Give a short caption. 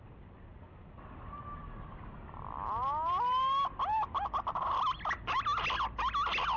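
Recorded punai (pigeon) lure call played loud.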